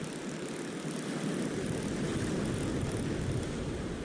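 Sea surf breaking over shore rocks, with wind rumbling on the microphone; the rumble swells about halfway through.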